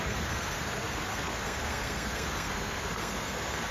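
Steady rushing and splashing of flowing water from a small garden stream.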